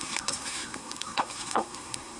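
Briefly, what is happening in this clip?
Wood fire crackling in an open hearth, with scattered small clicks and soft handling sounds of fingers pulling apart roast chicken in a wooden bowl.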